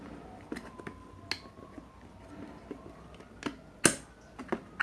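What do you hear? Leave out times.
Irregular clicks, taps and knocks of hard plastic and metal as a power adapter's circuit board and aluminium shield are handled and fitted into its black plastic case.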